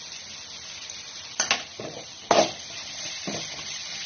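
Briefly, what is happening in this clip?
Chopped garlic and ginger sizzling in oil in a metal kadai.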